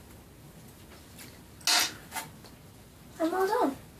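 A quiet room broken by one sharp snap about halfway through, then a fainter tick just after it. This is small handling noise around an injection. A short voiced sound with a rising pitch comes near the end.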